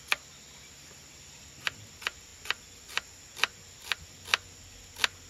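A series of about nine sharp, irregularly spaced clicks or taps, roughly two a second, over a low steady hum.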